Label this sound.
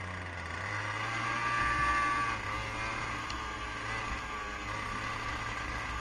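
go-kart engine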